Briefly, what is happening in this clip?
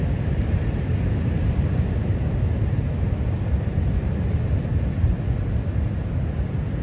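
Big ocean surf breaking and washing over a rocky lava shoreline.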